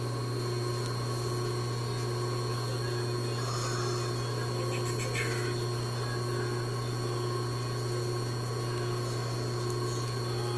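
Steady electrical hum, with faint rustling of fabric being handled around four to six seconds in.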